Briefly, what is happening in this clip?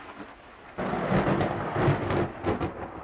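Thunder over steady rain.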